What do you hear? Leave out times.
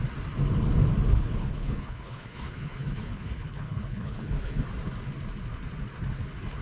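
A car driving on a winding hill road, heard from inside as a steady low rumble of road and engine noise.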